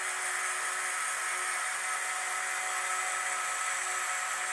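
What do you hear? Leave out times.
Electric lift motor of a model dump truck's tipper bed, running steadily with a whirring whine as it lowers the raised bed.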